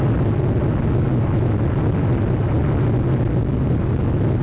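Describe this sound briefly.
A steady, loud low rumble with a hiss above it, unchanging and with no distinct events.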